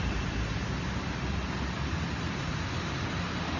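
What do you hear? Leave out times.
Steady hiss of road traffic and water on a flooded street.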